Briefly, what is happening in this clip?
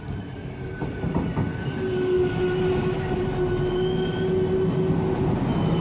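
A euregiobahn DB Class 643 Talent diesel multiple unit pulling into a station.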